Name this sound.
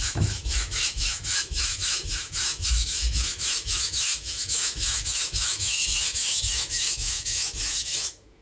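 knife sharpening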